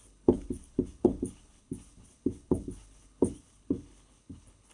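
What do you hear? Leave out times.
Marker pen writing on a whiteboard.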